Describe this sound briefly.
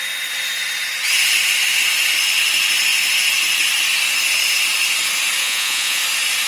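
Handheld hair dryer blowing steadily with a high motor whine over the rush of air.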